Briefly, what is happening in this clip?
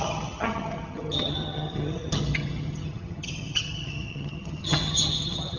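Badminton rally in a large indoor hall: sharp racket strikes on a shuttlecock and footfalls on a wooden court, with short squeaks of rubber-soled shoes and players' voices in between.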